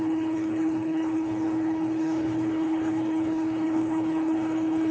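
Underwater treadmill machinery running with a steady, even hum.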